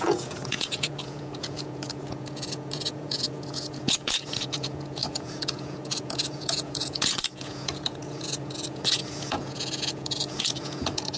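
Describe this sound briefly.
Scattered clicks, taps and short scratches of a steel rule and a marking tool being handled and drawn across a plastic sheet on a workbench.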